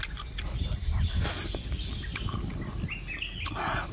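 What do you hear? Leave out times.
A person chewing cooked wild mushrooms close to the microphone, with soft wet clicks from the mouth coming irregularly throughout.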